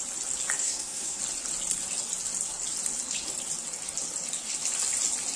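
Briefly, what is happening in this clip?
Kothimbir vadi (coriander and gram-flour fritters) deep-frying in hot oil in a kadhai.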